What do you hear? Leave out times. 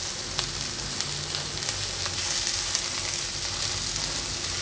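Diced carrots and green capsicum sizzling steadily in hot oil in a kadai as they are stir-fried with a silicone spatula, with a few taps of the spatula against the pan.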